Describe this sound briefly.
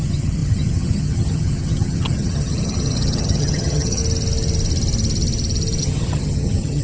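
Outdoor rural ambience.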